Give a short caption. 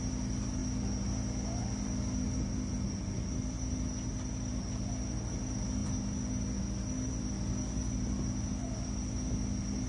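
Purse seiner's engine and net-hauling machinery running with a steady low drone and a thin constant high whine while the seine net is hauled aboard.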